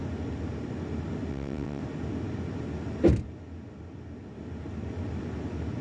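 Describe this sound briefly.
Steady low rumble of a van's engine running, heard from inside the cabin.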